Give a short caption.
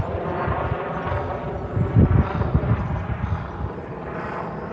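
Helicopter flying overhead.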